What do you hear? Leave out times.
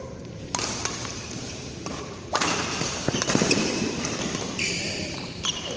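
Badminton doubles rally: rackets striking the shuttlecock, with players' footsteps and shoe squeaks on the court mat.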